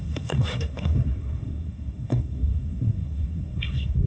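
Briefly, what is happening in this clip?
Small birds chirping: short high chirps in a few quick clusters, over a low steady rumble.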